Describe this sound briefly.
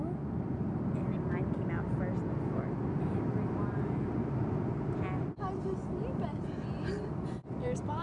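Airliner cabin noise in flight: the steady low rumble of engines and air, with faint chatter of passengers.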